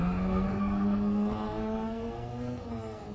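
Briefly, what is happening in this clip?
Car engine revving hard during a driving-skill run.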